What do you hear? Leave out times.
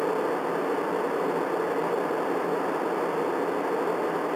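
Steady cabin noise of a jet airliner in flight: an even rushing hum of engines and airflow, heard from inside the cabin.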